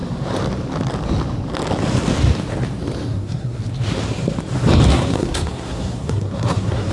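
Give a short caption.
Plastic bag rustling as crumbly worm compost is shaken out and scattered onto the soil in a planting hole.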